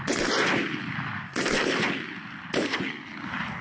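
Three shotgun shots about a second and a quarter apart, each trailing off in a long rolling echo, fired at wildfowl flying in over decoys.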